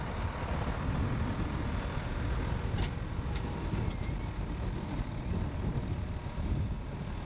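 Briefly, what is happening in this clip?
Field machinery working: the tractor and Goweil bale wrapper, with a heavy, uneven low rumble.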